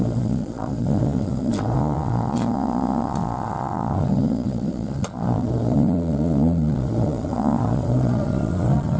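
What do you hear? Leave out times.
Modified off-road 4x4's engine revving up and down again and again, working hard on a steep dirt climb.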